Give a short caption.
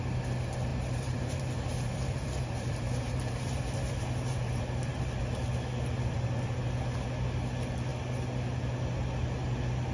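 A steady low mechanical hum of a motor or engine running without change.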